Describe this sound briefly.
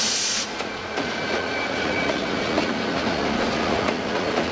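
SOO Line diesel freight locomotives approaching with a steady engine rumble.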